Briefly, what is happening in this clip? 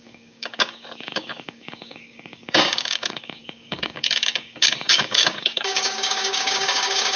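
Metallic clicks and clinks of a hand tool fitted with a hex bit socket, working the fasteners of a metal seat-back bracket.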